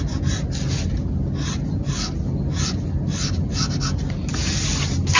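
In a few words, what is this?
pastel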